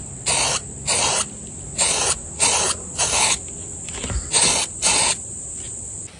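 Aerosol spray-paint can fired in short hissing bursts, about eight quick squirts of a quarter second or so each.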